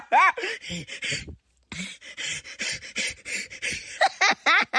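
A person's exaggerated, wheezing laugh: squeaky rising-and-falling yelps, then after a short break a run of breathy, gasping pants, then quick squeaky yelps again near the end.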